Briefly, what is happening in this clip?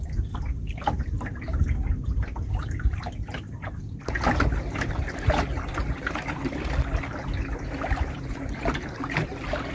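Water trickling and lapping along the hull of a small sailing dinghy under sail, with scattered small clicks over a low, steady rumble.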